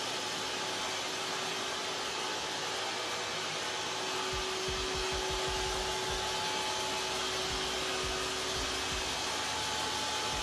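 Steady, loud rushing hum of machinery in a fire-sprinkler pump room, with a faint steady tone running through it. Uneven low rumbling joins about four and a half seconds in.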